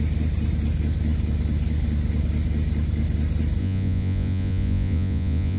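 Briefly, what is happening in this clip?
A Holley Sniper EFI–equipped V8 in a Factory Five Cobra roadster idling steadily.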